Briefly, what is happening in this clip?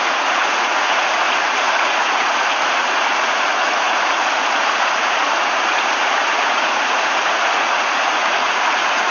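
Mountain creek water rushing steadily over a small rock cascade.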